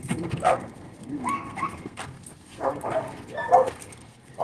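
Dogs barking and yipping in several short bursts.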